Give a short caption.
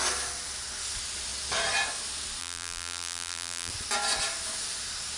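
Potatoes, mushrooms and bacon sizzling on a Blackstone steel flat-top griddle.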